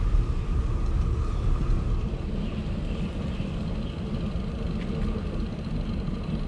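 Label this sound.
wind noise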